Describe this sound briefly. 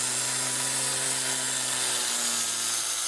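Handheld angle grinder with a thin cutting disc running continuously as it cuts along the edge of a sheet panel, a steady hiss under a motor whine whose pitch wavers up and down as the disc bites.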